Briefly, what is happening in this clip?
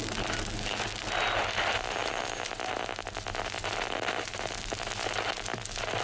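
Dense crackling hiss full of small pops.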